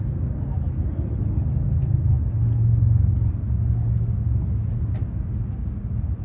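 Outdoor background of a steady low rumble, like vehicle traffic or a running engine, which shifts about two seconds in. Faint distant voices and a couple of light clicks sit over it.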